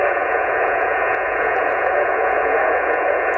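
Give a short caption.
Single-sideband HF radio receiving a distant station on the 20-metre band: a weak voice deep in hiss and static, in narrow, thin audio with nothing above about 3 kHz, plus a few faint steady whistles. The signal is fading in and out under poor band conditions.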